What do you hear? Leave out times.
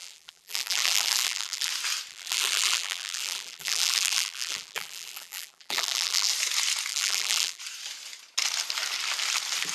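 Bubble wrap and white packing paper crumpling and crinkling as they are handled in a cardboard box, in irregular bursts with short pauses between them.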